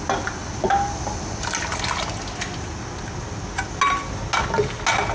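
Minced pork and hot soup poured from a small non-stick pot into a large enamel pot of soup, with a ladle scraping and knocking against the pots. There are a few knocks in the first two seconds and a louder cluster from about four seconds in, as the pot is held upside down and scraped out.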